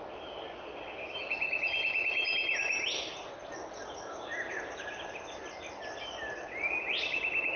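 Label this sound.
bird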